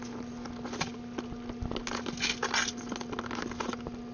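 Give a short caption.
Light clicks, taps and rustles of a K-Line model switcher's shell pieces and wiring being handled and pressed into place by hand, over a steady faint hum.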